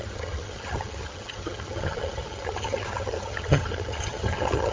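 Kayak paddle strokes in calm river water, with light splashes and drips, and one dull thump about three and a half seconds in.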